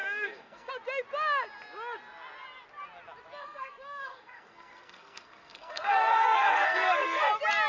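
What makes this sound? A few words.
crowd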